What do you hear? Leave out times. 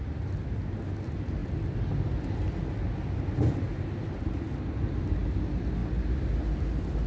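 Steady low rumble of city traffic.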